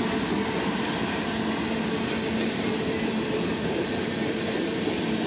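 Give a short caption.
A Norfolk Southern diesel locomotive's air horn sounds three blasts as the train approaches.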